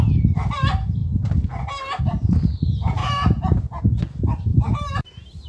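Chickens clucking and cackling, about a dozen short calls, over a low rumble. After a cut near the end the rumble drops away, leaving a few faint high chirps.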